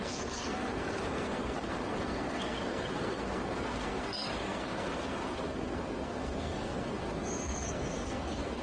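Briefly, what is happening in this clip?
Mountain stream rushing steadily over boulders, with short, high bird chirps now and then.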